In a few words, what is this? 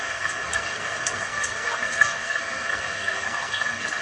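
bird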